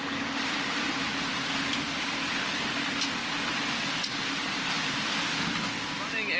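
Twin outboard motors running steadily at trolling speed, a constant low drone over the rush of the wake and wind. Two short sharp clicks sound about three and four seconds in.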